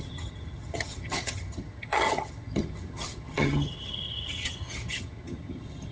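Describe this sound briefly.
Scattered metallic clinks and taps of bolts and hand tools being handled against a diesel engine block while parts are fitted.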